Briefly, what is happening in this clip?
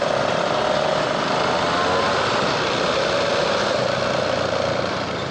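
Motorcycle engine running under way, with wind and road noise over the microphone.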